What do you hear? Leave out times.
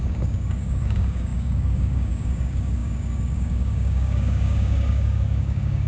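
Double-decker bus engine and road noise heard from inside the bus.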